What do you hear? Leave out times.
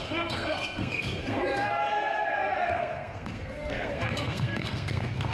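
A basketball bouncing repeatedly on a hardwood gym floor during play, with players' indistinct shouts echoing in the large gym.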